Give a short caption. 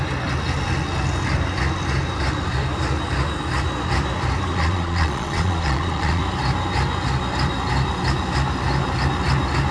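Engine of a Ford pulling tractor running steadily and loud.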